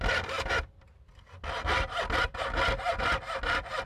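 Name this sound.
hand saw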